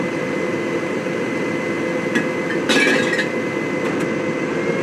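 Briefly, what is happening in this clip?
Diesel engine of a Freightliner M2 recycling truck with a Heil Retriever body, running steadily while parked.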